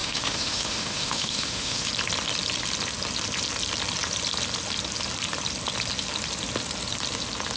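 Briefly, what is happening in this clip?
Chopped green chillies frying in hot peanut oil in a frying pan: a steady crackling sizzle dotted with scattered clicks.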